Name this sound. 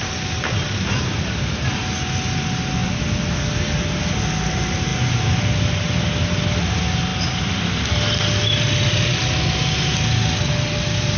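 ambience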